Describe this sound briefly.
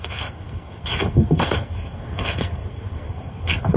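Paper flash cards being changed one at a time.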